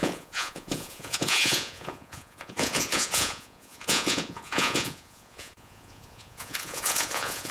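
Rubber gasket being peeled out of the channel of a steel ammo-can lid, with irregular scrapes, clicks and knocks of the metal lid on the workbench. It goes quiet for a couple of seconds, then a plastic package crinkles near the end.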